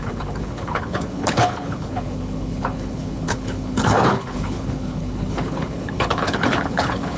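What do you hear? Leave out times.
JCB backhoe loader's diesel engine running steadily under load while the steel bucket works a large boulder and river stones.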